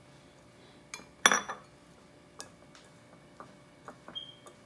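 A small glass bowl is set down on a stone countertop with one sharp, ringing clink about one and a half seconds in, just after a lighter click. Faint scattered clicks and taps follow as hands rub oil into wheat flour in a glass mixing bowl.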